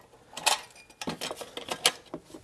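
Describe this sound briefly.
Sheet-metal muffler being unscrewed and pulled off a two-stroke leaf blower engine, clinking and rattling against the cylinder and screwdriver in a few short irregular bursts.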